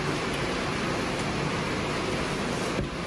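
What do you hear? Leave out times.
Heavy rain pouring down, a loud steady rushing that all but drowns out other sound.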